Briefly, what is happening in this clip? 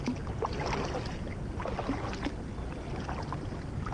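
Double-bladed Aqua-Bound kayak paddle dipping into calm river water stroke after stroke, with small splashes and drips off the blades.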